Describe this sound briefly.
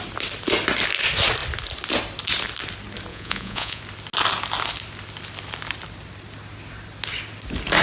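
Thick yellow slime being kneaded, stretched and pressed by hand, giving dense squishing, crackling and popping as trapped air pockets burst.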